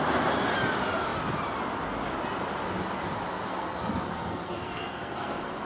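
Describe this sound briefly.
City bus driving past close by and pulling away.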